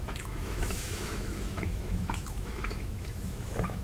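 A person chewing food close to the microphone, with small wet mouth clicks and smacks scattered through.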